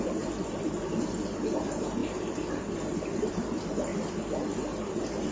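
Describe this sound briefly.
Aquarium aeration and filter running: steady bubbling and trickling of water.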